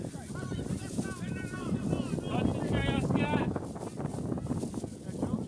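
Several distant voices shouting and calling across the pitch, some high-pitched like children's, loudest in the middle, over a steady low rumble.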